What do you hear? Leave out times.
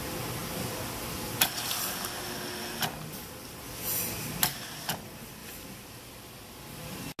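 Self-serve beverage dispenser pouring a milky drink into a plastic cup.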